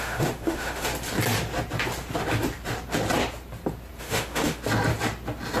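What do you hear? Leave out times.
Packing tape being slit with a blade and torn off a large corrugated cardboard shipping box, with scrapes and knocks against the cardboard.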